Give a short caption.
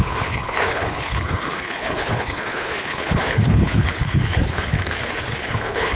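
Riding a bicycle along a gravel path.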